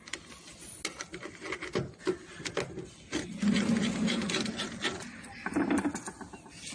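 Round metal multi-pin cable plugs being pushed onto panel sockets and their collars twisted tight: scattered sharp clicks and metal scraping, with louder rubbing and handling noise through the middle.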